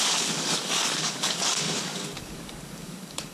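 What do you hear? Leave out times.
Crunching and rustling in dry fallen leaves.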